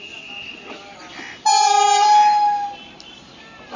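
An approaching local train sounds its horn: one loud blast of a little over a second, starting suddenly just before the middle, before it cuts off.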